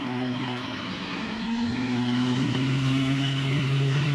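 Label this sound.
engine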